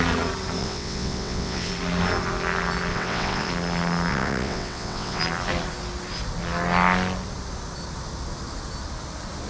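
Radio-controlled helicopter flying: a steady rotor and motor buzz that swells and fades as it makes several passes, loudest about six and a half seconds in.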